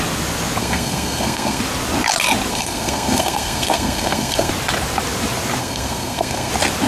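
A pig rooting in the ground and chewing: faint, scattered crunching clicks, with a louder burst of crunching about two and a half seconds in.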